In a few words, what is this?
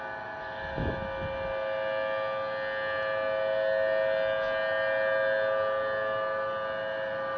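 civil defense siren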